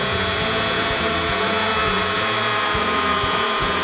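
Draper rotary tool running at steady high speed, its wire wheel brushing dirt and rust off the metal wheels of a 00 gauge model locomotive wheel set: a steady high-pitched whine.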